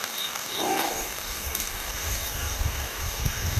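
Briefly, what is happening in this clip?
Spotted hyena feeding on a carcass.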